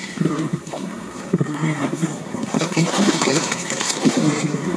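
Water lapping and splashing against the side of a small fishing boat, with irregular small knocks, busier from about halfway through.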